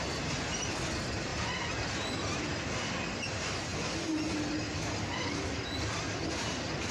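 Double-stack intermodal freight train's container well cars rolling past: a steady rumble of steel wheels on rail with scattered clicks over the joints and a short squeal about halfway through.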